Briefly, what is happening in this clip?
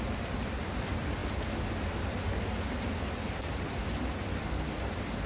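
Heavy rain falling steadily on a wet concrete path and grass, with many single drops ticking through the hiss.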